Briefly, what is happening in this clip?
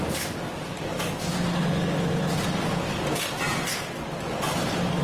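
A press brake working steel dish-rack panels.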